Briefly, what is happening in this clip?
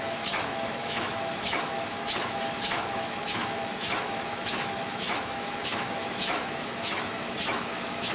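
Automatic four-colour container screen printer running.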